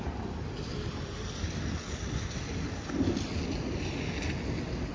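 Outdoor city ambience: a steady low rumble of wind and distant traffic, with a faint hiss in the middle stretch.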